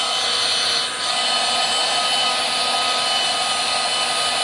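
Ryobi cordless heat gun running steadily, its fan whining over a hiss of rushing air as it blows hot air through a heat-shrink attachment onto heat-shrink tubing on a wire splice.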